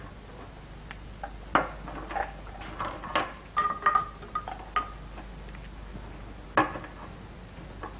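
Small objects handled at a wooden table: faint, irregular light clicks and taps for about four seconds, with a few short ringing clinks against china, then one sharper click a little later.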